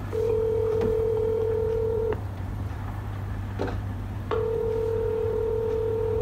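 Phone ringing tone heard while placing a call: two long steady beeps of about two seconds each, about four seconds apart, with a faint low hum underneath.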